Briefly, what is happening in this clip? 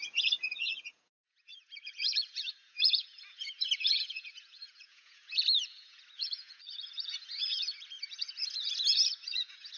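Lesser whistling ducks calling: a flock's high, shrill whistled notes, many short calls repeated rapidly and overlapping.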